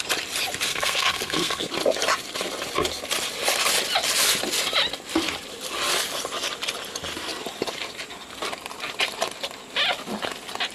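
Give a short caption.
Mother dog licking and nuzzling a newborn puppy, with wet licking and rustling of cloth bedding.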